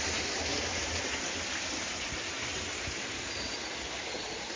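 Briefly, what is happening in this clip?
A small waterfall splashing into a pool, with the steady rush of a stream running through a wooded ravine.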